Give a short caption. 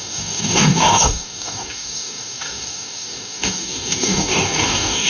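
Steel cleaver slicing thin pieces off a fruit on a wooden board: soft cuts.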